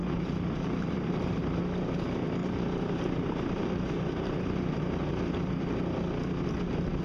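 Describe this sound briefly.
Electric drive motor of a solar-powered boat running steadily with a constant hum, turning a new propeller, over water rushing along the hull as the boat moves under way.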